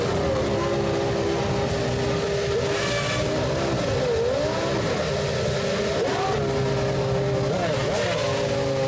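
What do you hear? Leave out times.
Formula One car engines running at a fast, steady idle, several at once, with short throttle blips.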